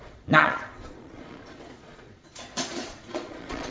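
A steel cleaver set down on a wooden cutting board with a short knock, followed by a few faint handling noises on the board.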